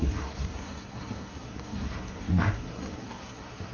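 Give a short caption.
A dog playing with a plush toy on carpet.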